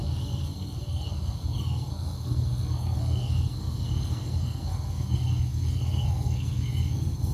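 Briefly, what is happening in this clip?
Insects trilling steadily in several high tones.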